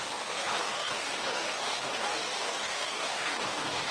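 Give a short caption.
Steady rush of running water, with faint scattered voices of people.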